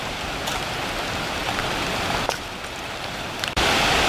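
A steady hiss with a few faint clicks, which jumps abruptly louder and brighter about three-quarters of the way through.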